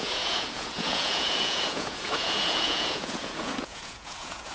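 Air rushing from a squeezed pump sack into an inflatable sleeping pad: three hissing rushes, each about a second long with a faint whistle, quieter near the end.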